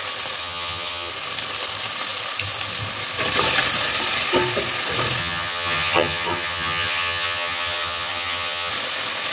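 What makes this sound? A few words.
frying food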